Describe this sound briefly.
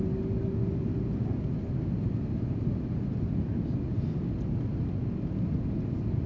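Steady cabin noise inside an Airbus A330-300 on approach to land, engine and airflow noise heard from a seat over the wing.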